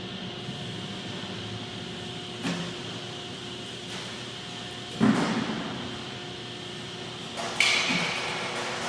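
Hand pallet jack moving a heavily loaded pallet across a concrete warehouse floor: metal clanks and knocks, the loudest a clunk about halfway through that rings on in the large room, and a brief hiss and knock about seven and a half seconds in, over a steady background hum.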